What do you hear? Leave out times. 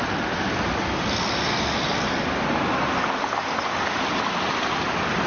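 Steady city street traffic noise from passing cars and buses.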